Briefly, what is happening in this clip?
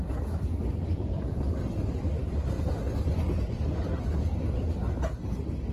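Coal hopper cars of a freight train rolling past, their wheels rumbling and clattering over the rails.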